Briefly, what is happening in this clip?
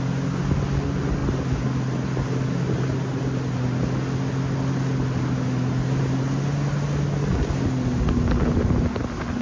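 Jet ski engine running at cruising speed, with wind rushing over the microphone.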